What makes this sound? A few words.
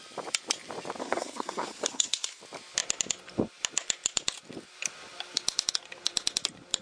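wood chisel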